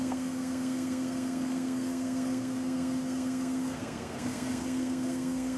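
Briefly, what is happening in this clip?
Daedong DPD350T vibratory pile driver running on a Hyundai R300LC-9A excavator's hydraulics.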